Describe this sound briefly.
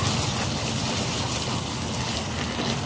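Water from a hose spraying and running inside the open cabinet of a Trane 15-ton packaged rooftop unit, a steady splashing hiss over a steady low rumble.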